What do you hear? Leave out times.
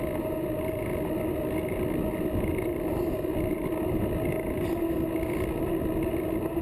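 Steady wind rush and road noise on a bicycle-mounted action camera riding at speed on asphalt.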